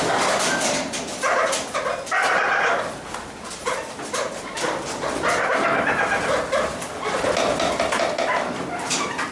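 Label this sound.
parakeet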